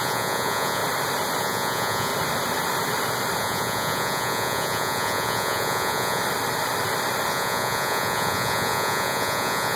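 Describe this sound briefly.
River water pouring over a low dam's spillway and churning into the pool below: a steady, unbroken rush.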